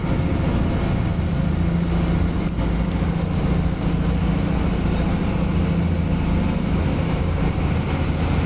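Fishing boat's engine running steadily with a low, even drone.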